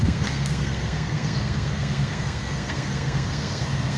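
Steady low hum of outdoor background noise, with a few faint clicks about half a second in.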